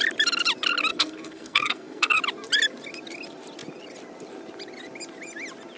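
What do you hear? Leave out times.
Small birds chirping and singing in short, irregular high-pitched phrases over a faint steady hum, outdoors in a wintry park.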